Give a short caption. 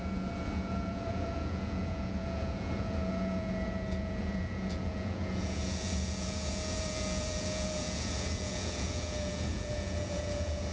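Electric train running on the rails, heard from the driver's cab: a steady low rumble with a motor whine slowly falling in pitch.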